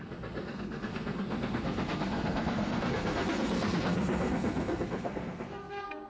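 A train passing, with a rhythmic clatter that grows louder to a peak about halfway through and then dies away. Near the end a chord of steady, horn-like tones sounds and fades, leaving a low hum.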